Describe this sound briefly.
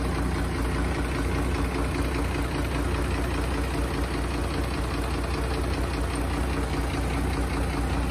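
Rebuilt six-cylinder truck diesel engine idling steadily.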